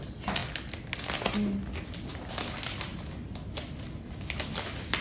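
Plastic packaging of a MacBook Air box being crinkled and torn open, a run of irregular crackles and rustles.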